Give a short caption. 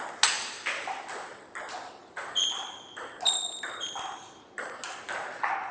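Table tennis ball struck back and forth by paddles and bouncing on the table through several rallies: a quick, uneven run of sharp clicks, some with a short ringing ping.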